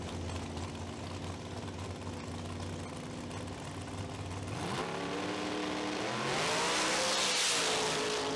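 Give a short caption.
Big-tire drag racing cars' V8 engines idling loudly at the starting line.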